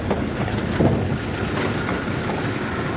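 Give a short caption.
Hyundai Shehzore light truck driving on the road, heard from its open cargo bed: a steady engine and road rumble with a couple of brief knocks and rattles.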